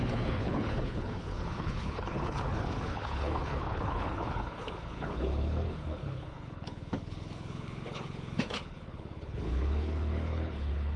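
Yamaha delivery scooter's small engine slowing to a stop and idling, then revving up again near the end as it pulls away. Two sharp clicks, about a second and a half apart, sound while it is stopped.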